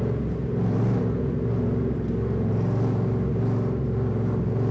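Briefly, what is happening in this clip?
Factory Five Racing Cobra replica's V8 engine running loud at low speed, rising and easing with the throttle as the car climbs a concrete parking-garage ramp.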